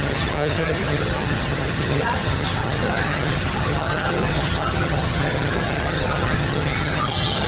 Binaural recording.
A sunny Saturday afternoon around the big church in The Hague. The actual street name is Rond de Grote Kerk which means ‘Around the big church’.
Een zonnige zaterdagsmiddag rond de Grote Kerk in Den Haag. Rond de Grote Kerk is ook daadwerkelijk de straatnaam.